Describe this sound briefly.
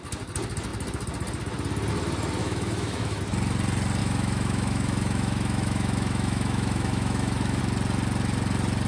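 Toro Power Max snowblower's single-cylinder OHV engine running just after starting.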